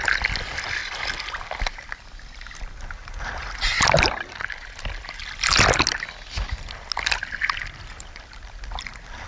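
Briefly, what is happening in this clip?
Sea water sloshing and slapping against a camera floating at the surface.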